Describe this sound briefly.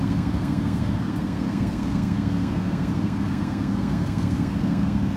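Steady low hum of an idling engine, even and unchanging throughout.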